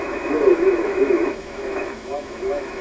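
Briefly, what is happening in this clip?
Shortwave aviation weather voice broadcast received on a software-defined radio in upper sideband: a thin, narrow-band voice that keeps talking over steady background hiss. It is taken for the Gander or New York VOLMET on the 8 MHz aero band.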